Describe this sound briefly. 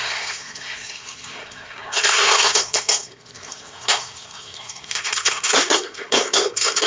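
Several GraviTrax marbles rolling and clattering down a multi-level plastic marble run, clicking through the track pieces and along the metal rails.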